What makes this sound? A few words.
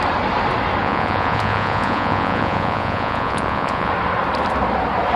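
ambient noise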